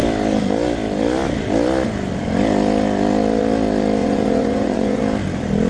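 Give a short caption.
Honda CRF150R dirt bike's single-cylinder four-stroke engine heard up close from the rider's helmet, revving up and easing off again and again while riding.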